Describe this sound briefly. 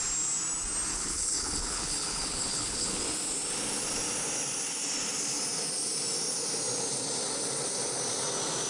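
JetCat P-400 turbine engine of a giant-scale RC L-39 Albatros model jet running on the ground: a high whine that slides up and down in pitch over a steady rushing roar.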